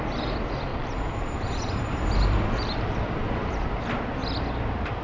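A heavy lorry's diesel engine running steadily, with a few short high chirps over it.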